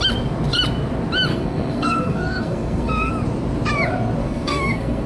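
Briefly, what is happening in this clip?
Kitten mewing a string of about a dozen short, high-pitched mews, the first three loudest and close together.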